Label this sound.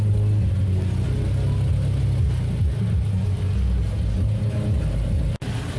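rumble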